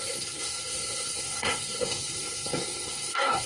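Onion, green chilli and tomato sizzling steadily in a frying pan, with two sharp knocks, about a second and three-quarters in and again about three seconds in, and a couple of fainter ones between them.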